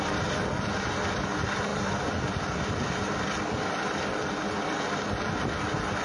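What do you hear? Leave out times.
Military helicopter hovering, its rotor and engine making a steady drone with a low hum, mixed with wind buffeting the microphone.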